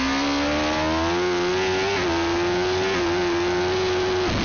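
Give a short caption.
Suzuki GSX-R1000 K3's inline-four engine at racing speed, heard from a camera mounted on the bike. Its pitch falls off, climbs hard through quick upshifts, falls again, climbs again with more gear changes.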